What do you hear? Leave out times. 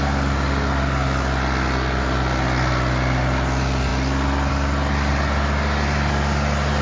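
New Holland 3630 tractor's three-cylinder diesel engine running steadily under load as it pulls a four-wheel trolley.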